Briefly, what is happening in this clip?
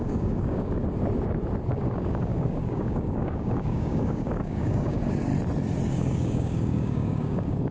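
Steady wind buffeting on the microphone over the running engine and road noise of a Yamaha scooter riding through traffic.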